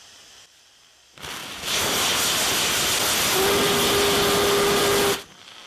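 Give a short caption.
3D-printed ceramic liquid-fuel rocket engine firing.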